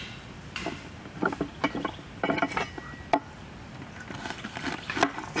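A cleaver working garlic cloves by hand: a run of light scrapes and clicks, with two sharp knocks about three and five seconds in.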